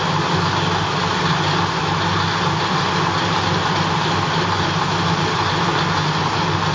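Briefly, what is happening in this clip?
Diesel railcar engine idling steadily: a constant low hum that holds level with no change in speed.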